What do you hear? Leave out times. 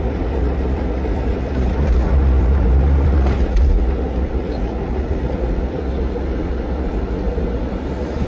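Steady road and engine rumble of a car driving, heard from inside the cabin.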